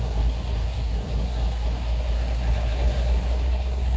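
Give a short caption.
Steady low rumble of road and engine noise heard from inside a car driving slowly in traffic.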